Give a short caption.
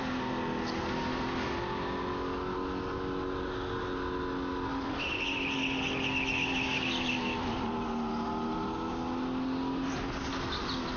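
Go-kart motor running hard through a lap.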